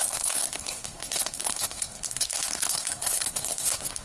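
Foil wrapper of a 2023 Prizm football card pack being torn open and crinkled by hand: a dense run of crackles that thins out and stops shortly before the end.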